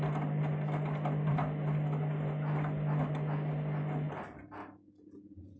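Candy washing machine filling with water for the fabric conditioner rinse: water rushing into the drum over a steady hum, with small splashing clicks, stopping abruptly about four seconds in.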